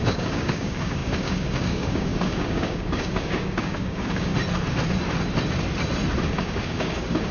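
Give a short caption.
Empty covered hopper cars of a freight train rolling past: a steady rumble of steel wheels with continual clickety-clack over the rail joints.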